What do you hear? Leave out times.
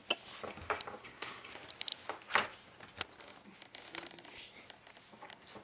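Wooden pegs and sliding pieces of a Nina Ottosson Dog Fighter puzzle toy clicking and knocking irregularly as a puppy noses and paws at them.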